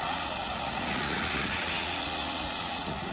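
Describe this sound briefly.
Diesel engine of an Escorts Hydra 14 pick-and-carry crane running steadily with a low drone.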